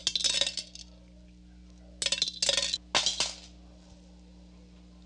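Dry beans swept by hand across a tabletop into a metal bowl, clattering in three short bursts of rapid clicks, the first near the start and two more past the middle. A faint steady hum runs underneath.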